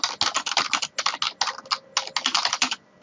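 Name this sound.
computer keyboard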